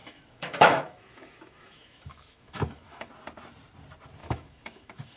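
Heavy marble rolling pin rolling tortilla dough over a wooden cutting board: a soft rubbing roll with scattered knocks and clacks of the pin on the board, the loudest about a second in.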